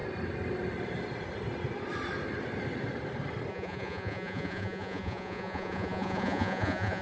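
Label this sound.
passenger train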